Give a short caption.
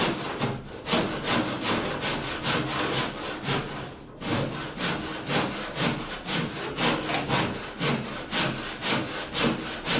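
Hand saw cutting wood in steady back-and-forth strokes, its blade held flat against a plywood boat hull to trim the wood flush.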